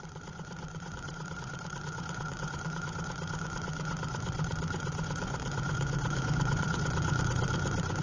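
A machine running steadily with a fast, even rattle and a steady whine, slowly growing louder.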